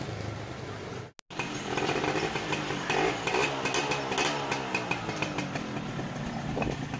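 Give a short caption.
Yamaha 125ZR (Yaz) two-stroke single-cylinder motorcycle engine idling and being revved again and again, its pitch climbing and falling with each twist of the throttle.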